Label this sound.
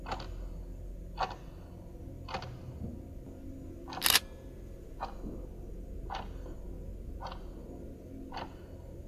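clock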